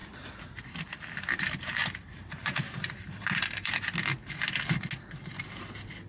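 Corrugated plastic split loom being pushed by hand back over a fuel line, rustling and clicking against the metal frame in irregular scrapes and clicks, busiest in the middle.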